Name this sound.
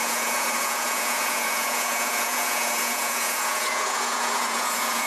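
table saw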